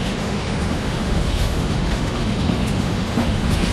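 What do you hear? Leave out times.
Woodland ambience: small birds chirping now and then over a steady low rustle, with a few soft footsteps on the forest floor.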